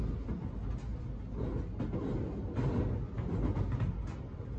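Alstom X'Trapolis electric train running on the rails, heard from inside the carriage: a steady low rumble of wheels on track with a few faint clicks.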